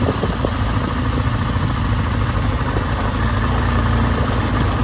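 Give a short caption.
Dual-sport motorcycle engine running as the bike rides a gravel canyon track, with steady engine noise throughout.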